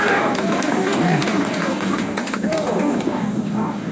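Field sound of a rugby match: distant players' shouts and calls, rising and falling in pitch, with scattered light knocks and ticks.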